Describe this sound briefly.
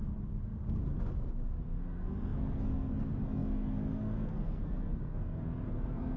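Subaru BRZ's 2.0-litre flat-four engine heard from inside the cabin, its pitch climbing under acceleration and dropping back several times as the car is driven through bends, over steady tyre and road noise. A few brief sharp clicks.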